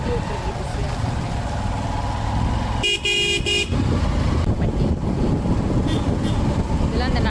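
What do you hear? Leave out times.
Motorcycle riding uphill, its engine running steadily under heavy wind noise on the microphone.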